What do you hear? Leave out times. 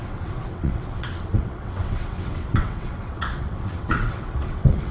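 Marker pen writing on a whiteboard: a series of short, irregular scratchy strokes as words are written out.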